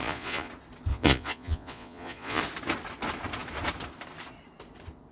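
Loose compost being scooped and handled: irregular dry rustling and scraping, with a couple of sharp knocks about a second and a half and one and a half seconds in.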